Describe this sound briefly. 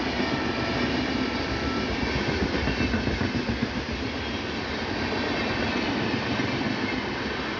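Red LHB passenger coaches of an Indian express train running past at speed, their wheels and bogies on the rails making a loud, steady rushing rumble.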